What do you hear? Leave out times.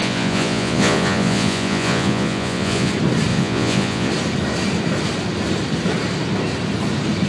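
Freight cars of a long mixed train rolling slowly past on steel wheels: a steady rumble with scattered clicks and clanks as the wheels pass over the rail joints.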